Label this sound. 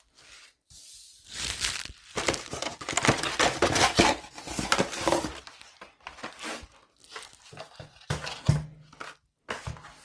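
plastic packaging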